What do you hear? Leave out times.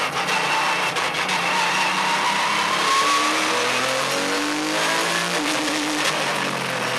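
Porsche 911 GT3 Cup race car's flat-six engine heard from inside the cabin.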